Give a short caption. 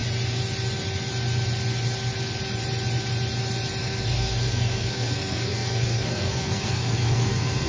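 OKK HM6300S horizontal machining center running as its spindle head traverses along the Y axis: a steady machine hum with several constant tones and a high hiss.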